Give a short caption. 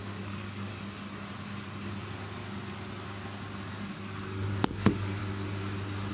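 Arçelik front-loading washing machine running.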